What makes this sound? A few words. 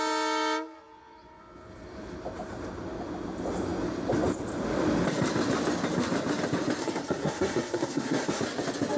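freight train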